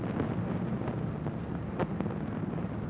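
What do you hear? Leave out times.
Outdoor ambience with wind noise on a camcorder microphone: a steady rushing hiss with a faint low hum, broken by scattered sharp clicks and crackles.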